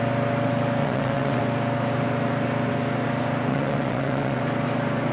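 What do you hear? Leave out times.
Steady ventilation hum with several steady tones mixed into a low rush of air, running evenly without a break.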